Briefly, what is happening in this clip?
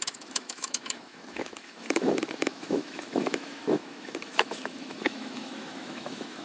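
Hand tools being worked on engine bolts.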